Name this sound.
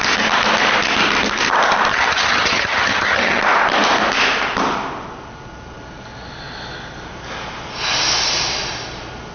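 body slapping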